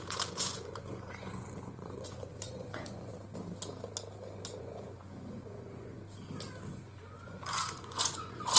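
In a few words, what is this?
ball feeder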